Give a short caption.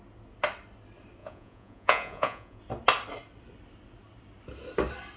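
A plastic spatula knocking and scraping on a wooden cutting board while chopped chocolate is pushed off it into a glass bowl: a string of sharp knocks and clinks.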